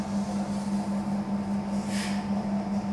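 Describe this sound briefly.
Dough divider rounder's electric motor humming steadily.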